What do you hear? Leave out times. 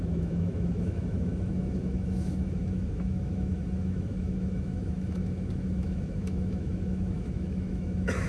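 Steady low cabin hum inside a Boeing 737-800 standing at the gate, with the ventilation running.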